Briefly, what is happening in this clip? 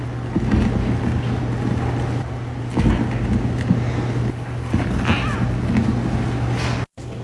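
Tap water pouring into a stainless steel sink full of soapy foam, a muffled, irregular gurgle over a steady low hum.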